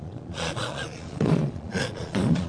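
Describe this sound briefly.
A man's excited gasps and heavy breaths, with a few short voiced exclamations and knocks as the wooden lever board is picked up and handled.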